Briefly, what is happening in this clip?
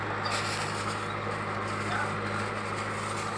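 Steady low mechanical hum, unchanging throughout, under a faint outdoor background with a few small brief noises.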